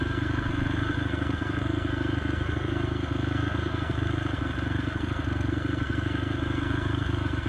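Honda TRX450 quad's single-cylinder four-stroke engine idling steadily, with light clatter, then shutting off abruptly near the end.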